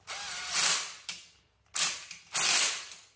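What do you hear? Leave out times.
Red cordless impact driver running transmission-case bolts down tight in about five short bursts, each with a quick rising whine as the motor spins up.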